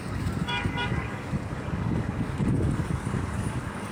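A short horn toot about a second in, over a steady low rumble.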